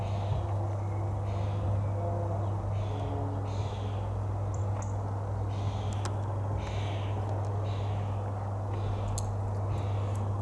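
Outdoor garden ambience: a steady low hum under an even background hiss, with soft swishing sounds that come and go about once a second, a few faint bird calls, and a couple of light clicks.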